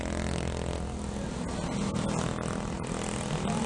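Busy street traffic: motorcycle and car engines running as they pass.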